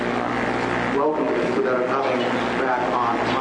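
A man's voice speaking indistinctly through the press-conference microphones, over a steady low hum.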